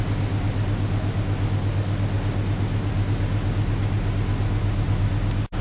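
Steady low drone of a river cruise ship's engines with an even hiss over it, breaking off for an instant near the end.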